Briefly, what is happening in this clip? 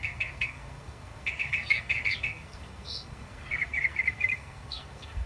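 Wild birds chirping: many short high chirps.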